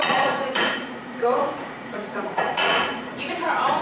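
China plates set down on a wooden dining table: three sharp clinks, each with a short ring, about a quarter second in, just under a second in and near three seconds in.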